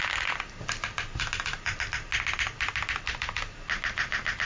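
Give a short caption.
Owlabs Link65 mechanical keyboard with lubed Wuque MM switches on an aluminium plate, in a fully foamed case, being typed on fast: bursts of rapid key clicks with short pauses between them.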